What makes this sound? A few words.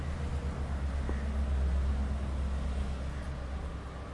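road traffic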